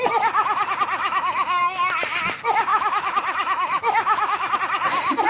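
A woman's high-pitched laugh, fast and repeated without pause, that stops abruptly just before the end.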